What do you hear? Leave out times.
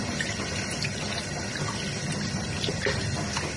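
Kitchen tap running into a stainless steel bowl while a raw chicken is rubbed and rinsed by hand, the water splashing.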